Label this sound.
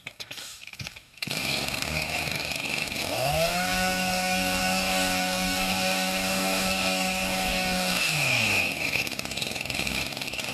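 brush cutter engine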